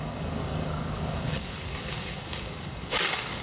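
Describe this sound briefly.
Brush and leafy undergrowth rustling as it is handled, broken by irregular sharp snaps of stems or branches.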